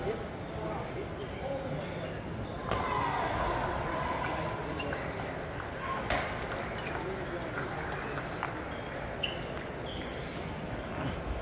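Table tennis ball clicking off paddles and the table, a few sharp knocks spaced a few seconds apart, over the steady murmur of voices and play in a large hall.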